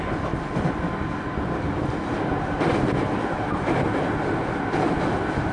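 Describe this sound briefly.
Running sound inside a JR East 205 series 0 electric train's motor car (MoHa 204) at speed: a steady rumble of wheels and traction motors.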